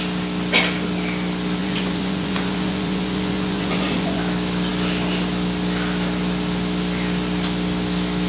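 Steady hiss and electrical hum of the recording during a silent pause, with a faint click about half a second in.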